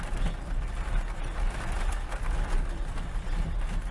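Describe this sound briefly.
Vehicle engine running with a deep, steady rumble.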